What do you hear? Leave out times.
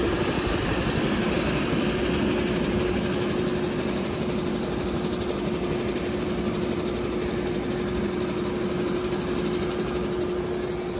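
Helicopter running: a steady turbine whine with rotor noise.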